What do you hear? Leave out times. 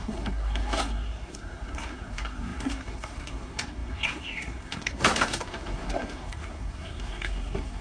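Mice scrabbling and moving about in a wire-mesh cage trap.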